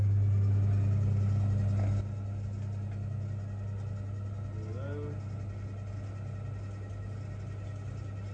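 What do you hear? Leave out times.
Centrifugal pewter casting machine spinning, a steady low electric hum.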